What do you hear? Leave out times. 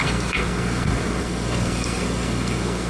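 Handheld side-cutting can opener clicking and ticking as it is worked around the rim of a metal can.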